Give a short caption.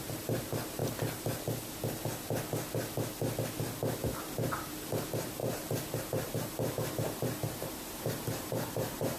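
Pencil drawing on paper.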